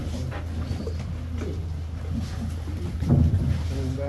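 A small tour boat's motor runs with a steady low drone as the boat moves slowly along the cave walls, with a brief louder low rumble a little past three seconds in.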